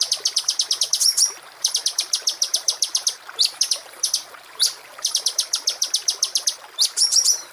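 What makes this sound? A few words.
songbird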